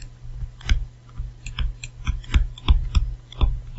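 Stylus tapping and clicking on a writing tablet as words are handwritten: irregular sharp clicks, two or three a second, over a faint steady low hum.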